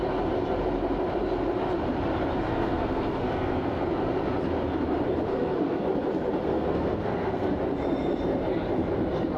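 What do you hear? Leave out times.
Konstal 102Na articulated tram running along the track, heard from inside the car: a steady, loud running noise of wheels on the rails and the moving car.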